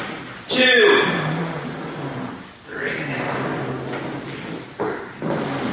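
A man's voice calling out a single exercise rep count about half a second in, with faint breathing after it and a steady low hum underneath.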